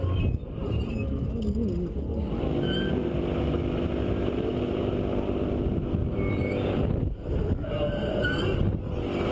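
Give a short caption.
Capriolo Eclipse gondola swinging and turning at speed, with rushing air and ride noise heavy on the helmet camera and short squeaks from the gondola, which has not been greased.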